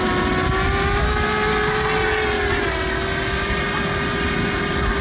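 Eachine V-Tail 210 racing drone's motors whining steadily in flight, the pitch drifting slightly up and down as the throttle changes. A brief low rumble sits at the very start.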